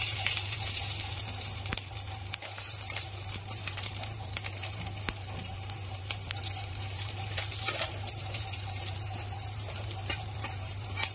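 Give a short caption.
Hot oil sizzling in a kadai as garlic and dried red chillies fry, with a spatula moving in the pan.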